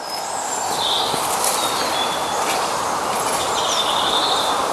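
Steady low hiss of a small meths (alcohol) spirit burner flame, with a few faint bird chirps over it.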